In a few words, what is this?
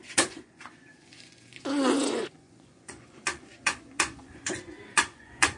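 clicks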